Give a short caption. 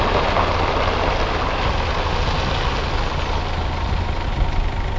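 Volvo articulated lorry's diesel engine running as the rig pulls a loaded low-loader trailer slowly past and away.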